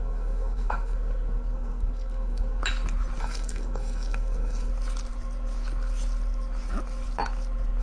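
Hands kneading rice-flour dough in a stainless steel bowl, with three sharp clinks against the steel bowl, over a steady low hum.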